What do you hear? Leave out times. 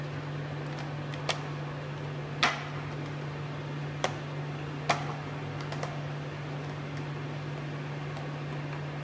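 High-frequency plastic sealing machine humming steadily.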